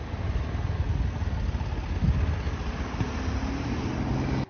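Road traffic on a city street: a steady rumble and hiss of cars. It cuts off suddenly near the end.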